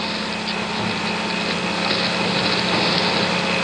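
Steady hiss and hum of an open space-to-ground radio channel between transmissions, with no voice on it.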